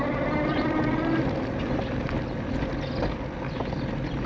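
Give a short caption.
E-bike ridden over a dirt trail: a steady rush of tyre and riding noise, broken by sharp knocks and rattles from bumps.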